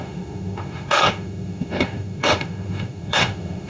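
A spoon clinking and scraping on a plate as chopped cabbage is knocked off into a glass bowl: about five short clinks, roughly a second apart, the loudest about a second in.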